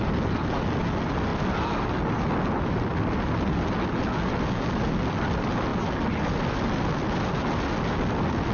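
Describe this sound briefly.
Strong wind buffeting the microphone over the rush of a choppy sea, loud and steady.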